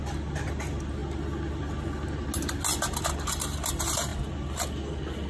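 Steel nail instruments clinking against each other and a metal tray: a quick run of sharp metallic clicks lasting under two seconds about halfway through, over a steady low hum.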